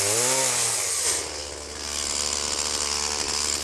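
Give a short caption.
Two-stroke gasoline chainsaw revved up and down in repeated bursts as it cuts through brush and a log, dropping back to a lower, steady run between the cuts.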